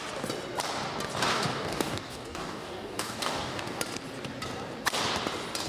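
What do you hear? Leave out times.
Badminton rally.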